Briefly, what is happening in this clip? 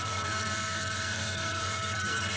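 KERN 1016 CNC milling machine's spindle running at about 2,880 rpm: a steady whine of several pitches over a low hum.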